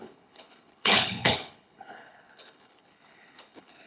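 Chopped root vegetables tipped from a bowl into a slow cooker pot, the pieces landing with a knock at the start and a louder one about a second in, then a few light taps.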